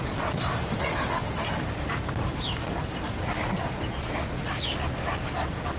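Great Danes at play giving short, high, falling whimpers, with two sharp thumps about half a second and two and a half seconds in.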